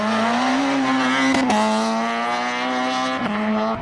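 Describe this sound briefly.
Hatchback slalom race car engines at high revs. The pitch climbs and drops again and again as the cars accelerate, lift off and brake through the cone chicanes.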